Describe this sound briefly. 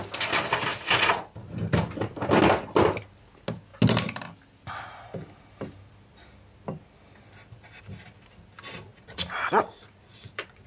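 Hands handling an open power-supply chassis and its wiring: irregular rubbing and scraping with a few sharper knocks.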